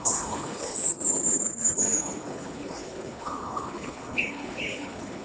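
Outdoor wildlife calls from the trees: a loud, very high thin call that falls steadily in pitch for about two seconds, followed by softer short chirps about three and a half and four and a half seconds in.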